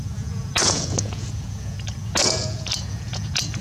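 Marlin XT-22 bolt-action .22LR rifle firing two sharp shots about a second and a half apart, each followed by fainter metallic clicks.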